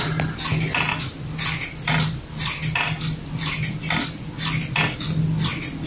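Wooden-geared pendulum wall clock ticking faintly and steadily, its wooden escapement clicking about twice a second.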